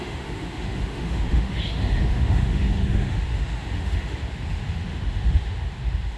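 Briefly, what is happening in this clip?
Freight train of autorack cars rolling past: a steady low rumble of wheels on rail.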